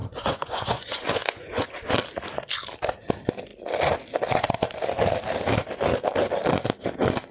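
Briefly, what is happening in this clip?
Close-miked crunching of ice being chewed, in rapid, closely packed crunches.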